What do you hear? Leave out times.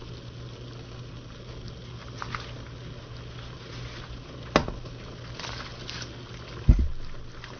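A pot of sour-soup broth simmering while handfuls of vegetables are dropped in.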